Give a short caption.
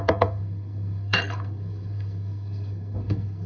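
Kitchen utensils being handled over a mixing bowl: a few quick clicks.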